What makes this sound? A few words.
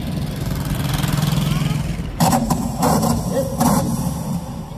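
truck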